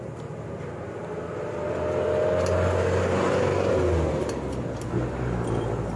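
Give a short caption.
A passing motor vehicle.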